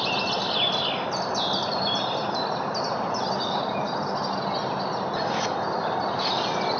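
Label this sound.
songbirds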